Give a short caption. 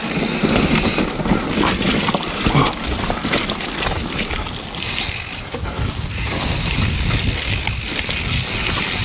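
Mountain bike descending a muddy, rooty forest trail: tyres rushing over dirt, chain and frame rattling with sharp knocks over bumps, and the freehub ratchet clicking while the rider coasts.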